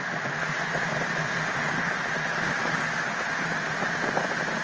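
Honda CBR1100XX's inline-four engine running steadily at cruising speed in sixth gear, mixed with a constant rush of wind and road noise.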